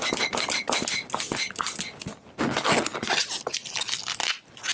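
Latex 160 twisting balloon being handled and worked at its knot end, giving dense, irregular squeaks and crackles, with a thin steady squeal during the first second.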